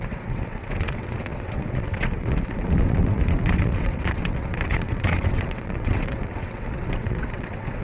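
Wind and road noise picked up by a handlebar-mounted camera riding inside a bunch of road racing bicycles: a steady rush full of irregular clicks and rattles, with heavier wind buffeting in the middle.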